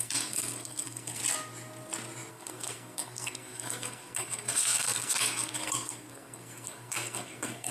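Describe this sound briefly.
Eating sounds: biting into and chewing a fried chicken drumstick, with scattered clicks of a fork against a plate.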